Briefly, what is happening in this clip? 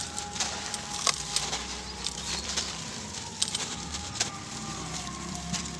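Hands crushing and crumbling dry sand-cement lumps.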